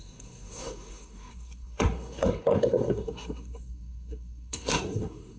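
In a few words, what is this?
lunchbox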